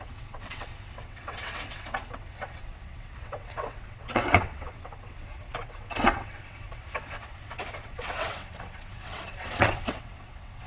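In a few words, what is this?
roof tiles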